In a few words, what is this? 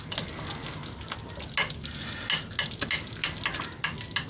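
spoon stirring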